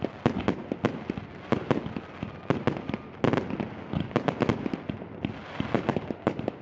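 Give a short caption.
Fireworks display.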